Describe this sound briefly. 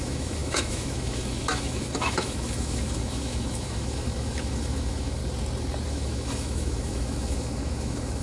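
Tongs tossing cooked lo mein noodles in a ceramic bowl, with a few sharp clicks of the tongs against the bowl.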